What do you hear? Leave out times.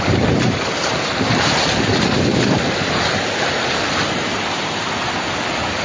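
Bare feet splashing through the shallow wash of surf.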